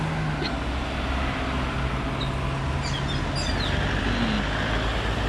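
Street traffic: motor vehicle engines running with a steady low hum as minibuses and cars pass on the road, with a few faint high chirps around the middle.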